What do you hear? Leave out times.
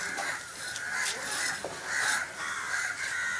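Crows cawing over and over, many calls overlapping, with scattered faint sharp ticks.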